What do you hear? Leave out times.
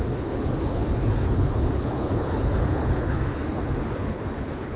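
Ocean surf breaking on a sandy beach.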